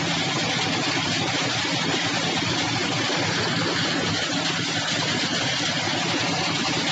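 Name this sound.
engine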